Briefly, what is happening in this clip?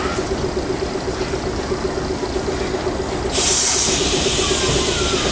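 Steam tank locomotive working away from the listener, with a steady, rapid pulsing under it.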